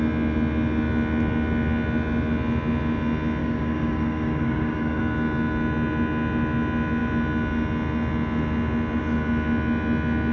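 Airbus A320-200 jet engines heard from inside the cabin in flight: a steady drone with a strong low hum and several steady tones above it.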